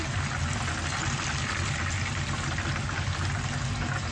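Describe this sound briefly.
Battered chicken pieces deep-frying in hot oil, a steady sizzle with a low hum underneath.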